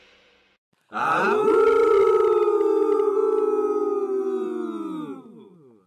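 A pack of wolves howling together, several overlapping howls starting about a second in, held level, then sliding down in pitch and fading out near the end.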